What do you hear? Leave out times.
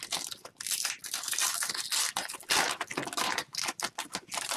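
An Upper Deck Series 1 hockey card pack's wrapper being torn open by hand, crinkling and tearing in many quick crackles.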